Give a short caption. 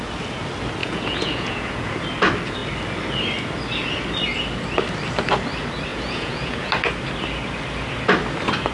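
Sparse, short clicks and taps of an Allen wrench working a clamp bolt on a truck bed-cover rail as it is tightened.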